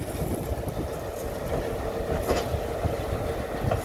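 Tugboat engine running steadily, a low rumble with a faint steady hum, mixed with wind buffeting the microphone.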